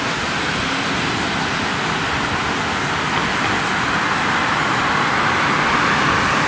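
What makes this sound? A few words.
ambulance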